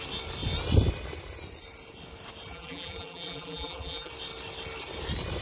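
Small LED 'disco ball' sphere toy drone buzzing as its propellers keep it aloft, a steady whine with a faint hum under it. Bursts of low rumble come about half a second in and again near the end.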